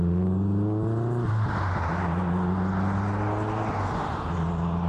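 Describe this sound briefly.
Several cars driving away one after another, starting with a classic MG roadster pulling out. Their engines rev up through the gears, the pitch climbing and dropping back at each change.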